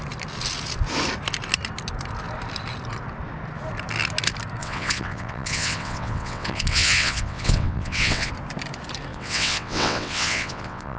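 Via ferrata gear in use: carabiners clicking and scraping along the steel safety cable, with boots scuffing on rock, in a run of short scrapes and clicks.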